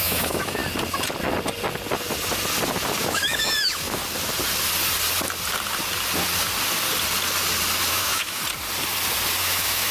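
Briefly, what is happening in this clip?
Backhoe loader's engine running as its bucket digs and scrapes wet earth from a pond bank.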